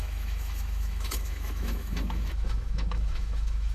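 Camper van engine running at low speed, heard from inside the cab as the van creeps forward onto metal ramps, with a few sharp knocks; the engine rumble grows louder about halfway through.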